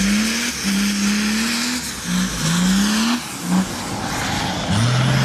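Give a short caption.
Mercedes-Benz OM603 straight-six diesel in an off-road buggy, revved hard again and again as the buggy slides around a dirt track.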